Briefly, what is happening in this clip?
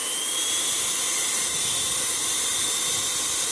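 Electric hand mixer's motor whining steadily as its twin beaters whip fresh cream.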